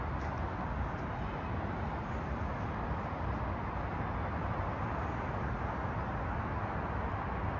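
Steady traffic noise from Interstate 5 running beneath the park deck: a continuous, even rumble and hiss with no single vehicle standing out.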